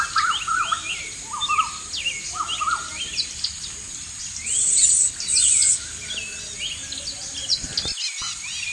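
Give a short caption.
Birds chirping and calling: one bird repeats short chirps in quick runs over many fainter, higher chirps from other birds.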